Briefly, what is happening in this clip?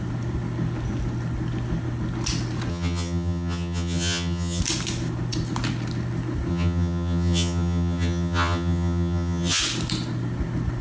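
Snow crab leg shells cracking and snapping as they are broken apart by hand: scattered sharp cracks.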